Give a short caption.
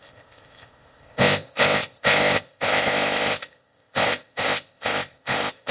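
Ingersoll Rand Titanium air impact wrench hammering the axle nut tight on a new front wheel hub bearing, in repeated bursts.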